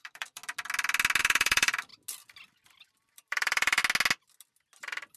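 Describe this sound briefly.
Short bursts of rapid metallic clicking and rattling as a recessed can-light housing is fitted and adjusted on its sheet-metal bar hangers.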